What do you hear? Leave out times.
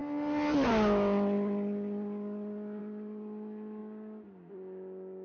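A motor vehicle's engine passing by at speed.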